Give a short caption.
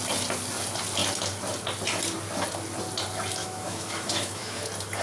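Masala gravy with freshly added yogurt sizzling gently in a nonstick kadai while a spatula stirs and scrapes through it, with irregular small pops and crackles. The yogurt has just gone in and is kept moving so it does not curdle. A low steady hum sits underneath.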